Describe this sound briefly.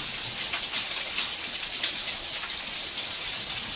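Heavy downpour of rain mixed with hail: a steady, dense hiss of drops and hailstones pelting the pool water and the ground, thick with tiny impacts.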